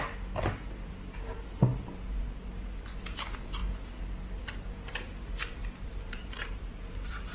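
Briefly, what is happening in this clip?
Stiff clear plastic clamshell packaging handled and pried open by hand: a scattered string of light crackles and clicks.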